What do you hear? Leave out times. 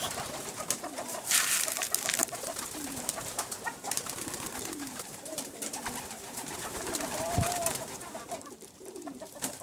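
Domestic pigeons cooing repeatedly in a loft, with a few brief loud rustles of wing flaps.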